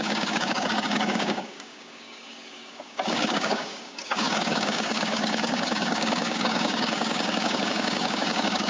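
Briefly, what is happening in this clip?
YN27C handheld gasoline rock drill, its two-stroke petrol engine running at full throttle while the drill hammers into a concrete floor.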